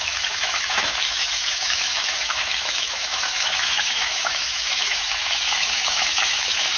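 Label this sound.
frying fish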